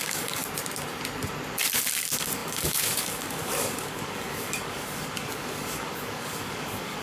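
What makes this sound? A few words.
plastic wrapping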